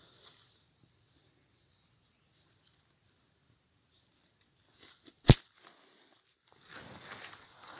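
Steady high-pitched drone of insects in the forest, with one sharp click about five and a half seconds in, the loudest sound. The drone breaks off briefly after the click, and then comes the rustling and crunching of leaves and undergrowth as someone pushes through it.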